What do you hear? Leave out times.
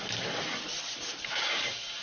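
Drain-cleaning machine's spring cable with a chain-knocker head spinning in a sewer pipe: irregular metallic clinks and knocks over a steady hiss.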